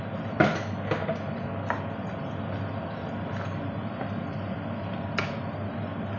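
A wooden spatula stirring chopped greens through a simmering sauce in a nonstick frying pan, with a few light knocks of the spatula against the pan: the sharpest right at the start and about half a second in, smaller ones after. A steady hiss runs underneath.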